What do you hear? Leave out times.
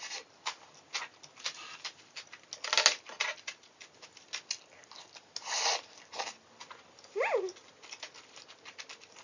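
A person eating rabokki close to the microphone: chewing and mouth sounds with many short, scattered clicks.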